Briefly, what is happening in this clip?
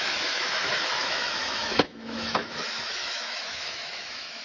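Steady hiss from a security camera's microphone.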